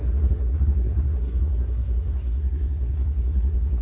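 Pickup truck engine idling: a low, steady rumble.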